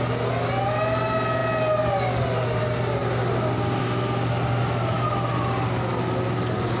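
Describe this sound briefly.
Floating crane machinery running with a steady low drone.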